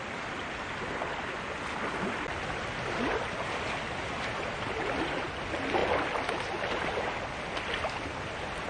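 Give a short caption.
Swollen, fast-flowing flood river rushing steadily past the bank, with several short, louder splashes.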